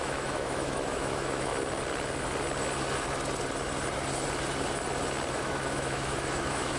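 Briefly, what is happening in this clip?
Steady engine drone and road noise of a moving vehicle, with a constant low hum.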